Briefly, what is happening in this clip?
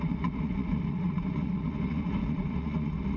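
Drag-radial race car's engine running steadily at low speed, heard from inside the stripped-out cabin, with no revving.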